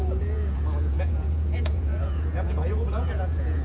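A steady low engine rumble under faint chatter of voices, with one sharp click a little before two seconds in.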